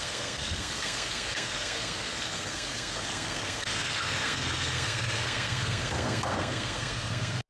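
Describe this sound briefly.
Marinated chicken pieces deep-frying in a wok of hot oil: a loud, steady sizzle over a low rumble from the gas burner beneath.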